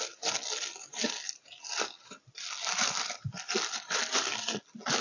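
Plastic packaging crinkling and rustling in irregular short bursts as it is handled, fairly quiet.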